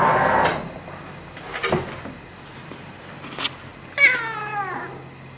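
A tortoiseshell domestic cat gives one meow, slightly falling in pitch and under a second long, a little past the middle. Before that, a loud steady whirring noise cuts off under a second in, and there are two faint knocks.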